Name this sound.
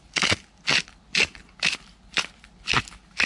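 spice mill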